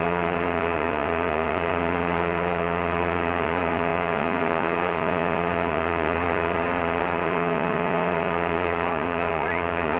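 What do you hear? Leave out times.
Steady hiss and hum of an open space-to-ground radio link, with a slow pulsing in the low hum.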